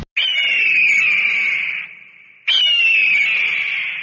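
Hawk screech, twice: each scream starts high, falls in pitch, then holds and fades, the first about a third of a second in and the second just under three seconds in.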